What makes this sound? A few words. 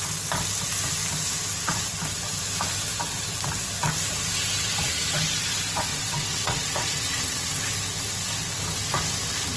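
stir-fry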